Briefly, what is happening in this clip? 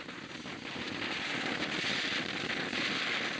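EyeTrix ground fountain firework spraying sparks.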